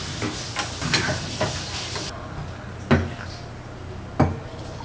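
A metal utensil clinking and knocking against a steel saucepan of ginger water on the stove: a few light clicks, then two louder knocks about three and four and a half seconds in.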